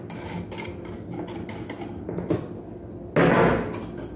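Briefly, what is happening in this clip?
Wire whisk beating eggs into a butter and sugar mixture in a bowl.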